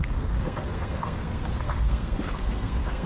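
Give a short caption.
Gusty wind rumble on the microphone aboard a moored small boat.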